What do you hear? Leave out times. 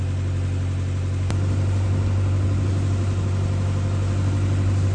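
A river boat's engine running steadily: a loud, low drone heard from on board, shifting slightly in pitch and level a few times.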